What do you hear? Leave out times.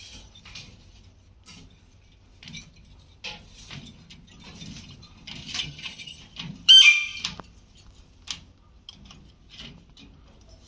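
Alexandrine parakeets pecking and crunching at green capsicum, with scattered beak clicks and rustles in the cage.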